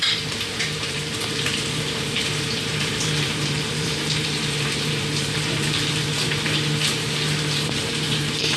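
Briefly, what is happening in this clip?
Front-loading washing machine in its wash cycle: water and clothes slosh in the turning drum over a steady motor hum, with scattered sharp clicks and splashes.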